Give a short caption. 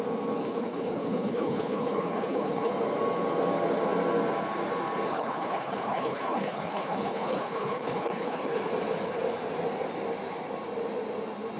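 DB class 112 electric locomotive hauling a rake of n-Wagen regional coaches slowly past along the platform. A steady electric whine runs over the rolling rumble, getting louder as the locomotive passes and easing as the coaches follow.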